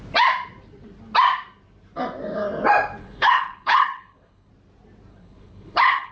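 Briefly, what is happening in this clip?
A 14-week-old Papillon puppy yapping in play barks, about twenty short, high-pitched barks in quick bursts of two to five with brief pauses between.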